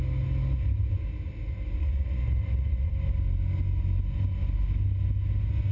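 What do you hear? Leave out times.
Smart Roadster's turbocharged three-cylinder engine heard from inside the cabin, driven hard: loud low rumble with the revs rising and falling through the gears, over steady road and wind noise.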